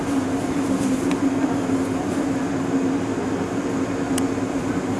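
Izukyu 2100 series 'Resort 21' electric train, a steady hum with an even low tone, with two faint clicks.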